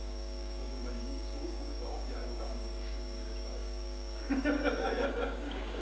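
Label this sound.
mains hum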